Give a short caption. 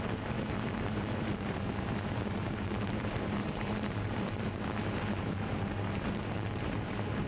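Camera drone's motors and propellers humming steadily as it climbs.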